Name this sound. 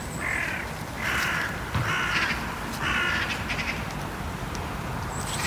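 crow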